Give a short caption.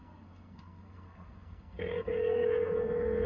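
Ringback tone of an outgoing phone call heard through the phone's speaker.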